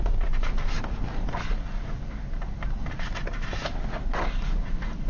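Pages of a large hardback book being turned: soft paper rustling and sliding, with a few brief crisp swishes.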